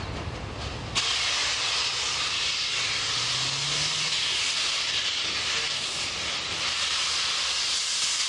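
NSW 59 class steam locomotive 5910 working a train, its exhaust chuffing at about five beats a second. About a second in, a loud, steady hiss of escaping steam cuts in suddenly and drowns out the beats.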